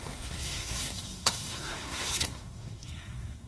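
Apple tree leaves and branches rustling as they are handled, with one sharp click in the middle and a steady low wind rumble on the microphone.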